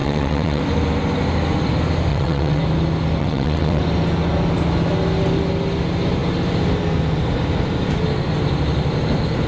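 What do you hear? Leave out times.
Diesel railcar running, heard from inside the passenger cabin: a deep engine drone mixed with wheel and rail noise.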